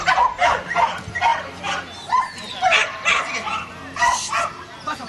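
Border collie barking over and over, many short barks in quick succession.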